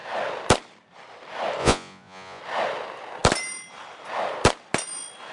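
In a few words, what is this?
gunshot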